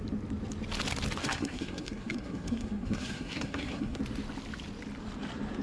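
Fish thrashing and splashing at the water's edge in a freshly hauled gill net, with wet net dragging through water, in a couple of noisy spells about a second in and around three to four seconds. A steady low hum runs underneath.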